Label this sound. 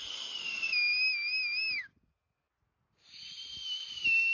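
whistle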